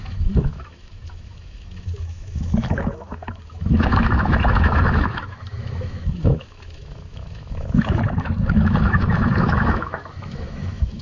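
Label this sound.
underwater water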